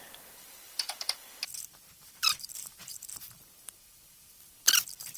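Computer keyboard keystrokes as a password is typed, in short scattered runs of quiet clicks, with two louder clicks about two and a half and five seconds in.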